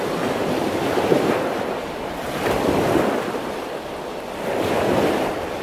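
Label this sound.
ocean waves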